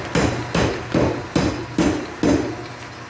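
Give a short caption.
Beaudry No. 5 mechanical power hammer forging red-hot iron.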